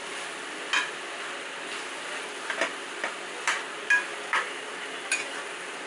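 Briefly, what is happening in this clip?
Spatula stirring marinated chicken pieces into onion masala frying in a metal pot: a steady sizzle with irregular scraping clicks and knocks of the spatula against the pot.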